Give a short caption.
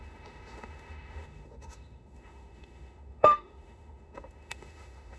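A metal camping cup set down on a wooden plank bench.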